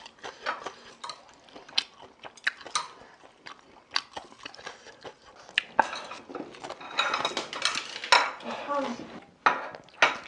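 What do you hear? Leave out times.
Eating utensils clinking and scraping against bowls and dishes, many sharp clicks in quick, irregular succession.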